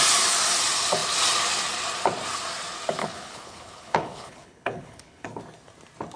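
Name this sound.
frying pan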